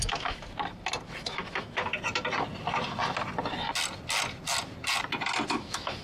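Socket ratchet clicking in quick runs as the bolt of a car battery's hold-down bracket is tightened, the clicks getting louder from about three and a half seconds in.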